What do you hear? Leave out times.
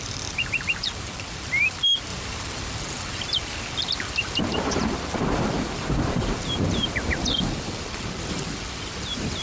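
Steady rain hissing throughout.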